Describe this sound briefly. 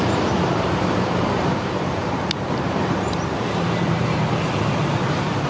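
Steady rumble of road traffic.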